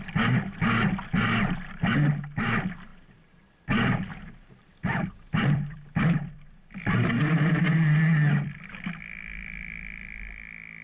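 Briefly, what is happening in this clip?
Onboard sound of an RC drag boat's Turnigy 3974 2200KV brushless motor and propeller on a 3S LiPo. It gives a quick string of short throttle blips.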